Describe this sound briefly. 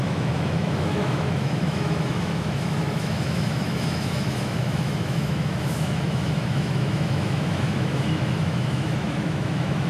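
MBTA Red Line subway train running along the platform.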